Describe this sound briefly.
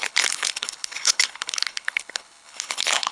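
Plastic snack wrapper crinkling as it is handled and turned over in the hands.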